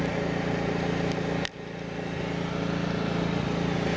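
Portable generator with a Vanguard engine running at a steady hum. There is one sharp click about one and a half seconds in.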